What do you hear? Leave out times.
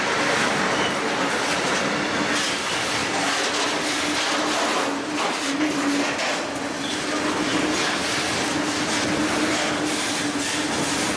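Freight train of tank wagons rolling past close by behind a Newag Griffin locomotive.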